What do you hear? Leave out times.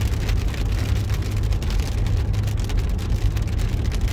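Rain hitting a moving car's windshield and body, heard from inside the cabin, with the hiss of tyres on the wet road over a steady low rumble from the car.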